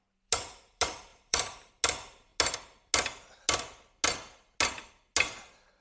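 Hammer striking a metal bracket strip clamped in a bench vise, bending it to shape: ten even blows about two a second, each with a short metallic ring.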